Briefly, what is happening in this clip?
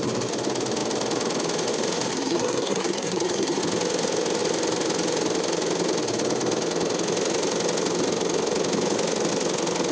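Sewing machine running steadily at speed, stitching a narrow zigzag satin-stitch fill for embroidery.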